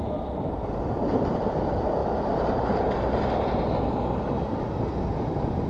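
Steady rolling and wind noise from a bicycle ride on wet paving, heard on the bike-mounted camera's microphone. It swells briefly around the middle.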